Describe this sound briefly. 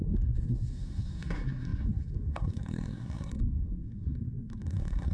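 Wind rumbling on the microphone aboard a kayak on open water.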